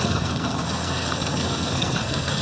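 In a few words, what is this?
truck engine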